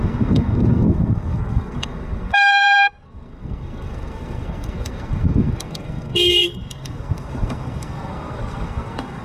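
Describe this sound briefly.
Two horn honks over wind rumble and traffic noise from a moving bicycle.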